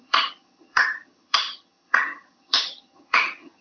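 Countdown ticking: six sharp ticks, evenly spaced a little over half a second apart, timing a three-second guess.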